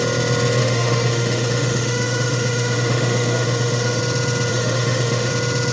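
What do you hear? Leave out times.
JFJ Easy Pro disc repair machine running a repair cycle: its motor gives a steady low hum with a few higher steady whining tones over it, unchanging throughout.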